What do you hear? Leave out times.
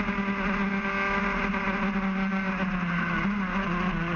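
Racing kart engine heard from the driver's seat at speed.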